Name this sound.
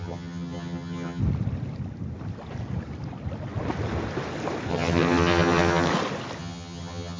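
waves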